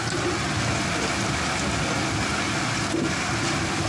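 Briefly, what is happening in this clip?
Diced carrot and onion frying in oil in a pan over high heat: a steady sizzle, with a few faint ticks.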